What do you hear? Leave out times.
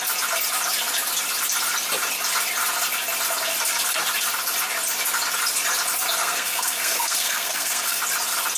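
Aquarium water trickling and dripping steadily.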